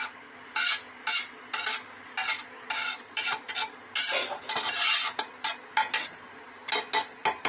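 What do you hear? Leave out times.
A spoon scraping and stirring thick chicken curry in an open pressure cooker.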